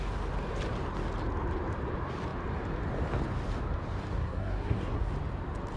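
Steady wind rumble on the microphone, with a few faint rustles or ticks over it.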